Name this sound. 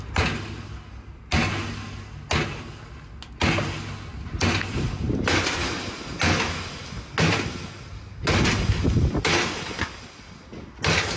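impacts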